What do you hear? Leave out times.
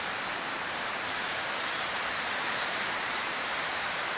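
Heavy rain pouring steadily onto leafy plants, an even, unbroken patter of a downpour.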